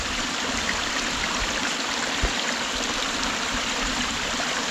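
Water running steadily through a small gap torn in a beaver dam.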